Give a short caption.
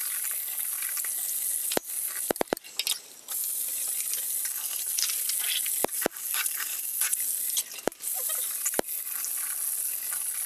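Bathroom tap running steadily into the sink, a loud even hiss, with a few sharp clicks scattered through it.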